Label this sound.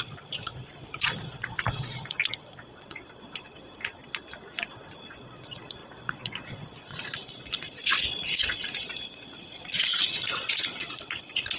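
footsteps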